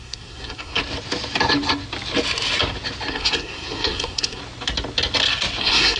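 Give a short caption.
Scattered clicks and taps of plastic and metal parts as a microwave's replacement control circuit board is fitted and pressed into its plastic panel housing by hand, with a few sharper clicks standing out.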